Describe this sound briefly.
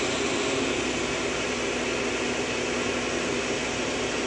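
Ninja 3-in-1 blender's motor running, spinning the blade assembly in the empty jar.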